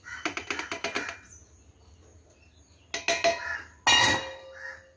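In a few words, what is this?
crow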